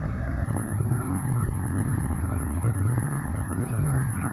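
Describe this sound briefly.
Steady low rumble of distant traffic, with a thin, high insect trill above it that breaks off briefly a few times.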